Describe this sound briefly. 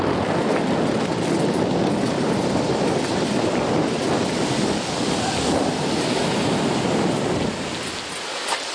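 Bicycle rolling fast down a gravel trail: a steady rumble of wind on the microphone and tyres on gravel.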